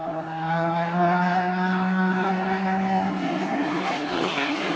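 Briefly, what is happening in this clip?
Audi A4 DTM race car's naturally aspirated 4.0-litre V8 accelerating past, its note rising steadily.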